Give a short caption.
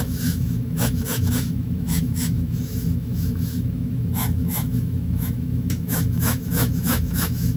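Pencil lead scratching across drawing paper in short sketching strokes, single and in quick runs of several, faint over a low steady background hum.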